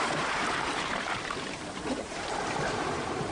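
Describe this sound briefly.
Ocean waves washing in surges.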